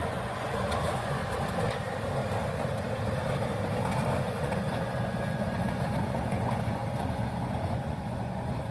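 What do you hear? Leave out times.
Massey Ferguson 1840M tractor's 40-horsepower turbocharged diesel engine running steadily as the tractor drives and pushes snow with its front blade.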